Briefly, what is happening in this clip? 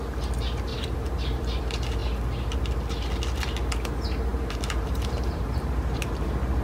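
A cat eating dry kibble from a dish close by.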